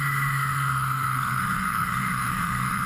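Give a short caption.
Road vehicle engine running steadily at cruising speed, with road and wind noise.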